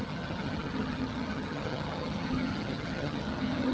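Heavy truck engine running steadily with a low hum.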